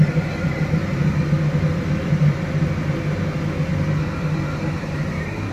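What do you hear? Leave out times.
Steady electric hum of a kitchen appliance motor such as a fan.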